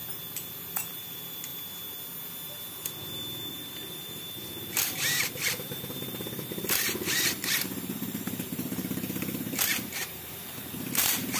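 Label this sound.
impact tool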